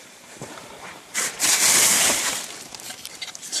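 Plastic sheeting rustling as it is handled, lasting about a second and a half from just over a second in, with a few light knocks around it.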